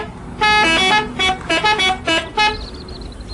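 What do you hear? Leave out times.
School bus horn sounding a quick tune of short notes that step up and down in pitch.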